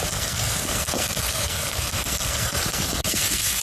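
Potato chunks frying in mustard oil in an aluminium kadai: a steady sizzle with scattered pops and crackles. After a brief dropout about three seconds in, a spatula stirs the potatoes against the pan with quick clicks and scrapes.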